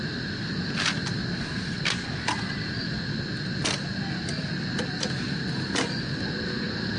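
Steady high chirring of night insects, broken by about half a dozen sharp clicks and taps of camping gear being handled.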